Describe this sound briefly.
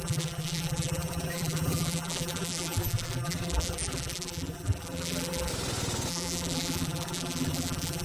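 Small motorcycle engine running at low speed, its throttle picking up and easing off.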